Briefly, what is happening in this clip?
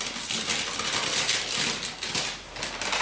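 Hands rubbing and smoothing decoupage tissue paper over a wooden stool seat: a papery rustling and scraping that comes and goes in strokes.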